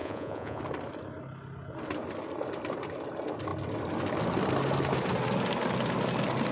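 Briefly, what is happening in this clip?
Kubota MU5501 tractor's diesel engine working as its rotavator churns through wet, sticky paddy mud, with a dense crackle and splatter of mud. The rotavator's rear cover is open, so the churned mud is thrown out behind rather than balling up inside.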